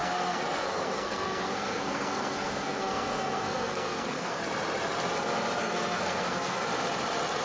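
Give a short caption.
Tractor engine running at a distance as it pulls a drive harrow through a flooded rice paddy, puddling the field; its pitch wavers up and down.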